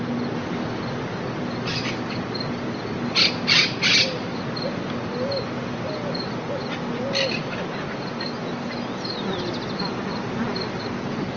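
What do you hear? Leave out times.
Open-country ambience with birds and insects.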